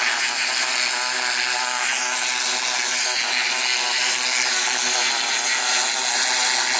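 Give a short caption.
Pressure washer running steadily while its high-pressure jet blasts moss and grime off terracotta roof tiles: a constant machine drone under the hiss of the spray.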